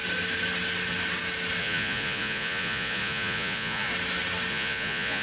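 Band sawmill running: a steady mechanical hum with constant whining tones and a hiss.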